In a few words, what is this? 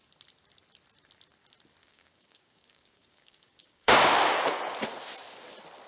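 gunshot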